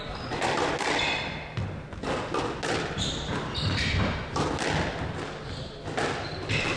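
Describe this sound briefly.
A squash ball struck and bouncing off the court walls and floor in sharp, irregularly spaced smacks, with voices murmuring in the hall.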